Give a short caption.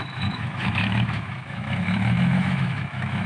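An Isuzu dump truck's diesel engine runs under load, its revs rising and falling as it tips and pulls away through loose sand.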